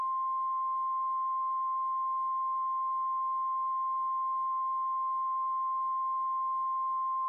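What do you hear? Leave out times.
Steady 1 kHz line-up tone, the reference tone recorded with colour bars at the head of a videotape for setting audio levels. It holds one pitch at a constant level.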